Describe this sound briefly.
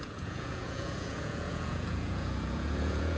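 A motorcycle engine pulling away and accelerating, its note rising in pitch and growing louder.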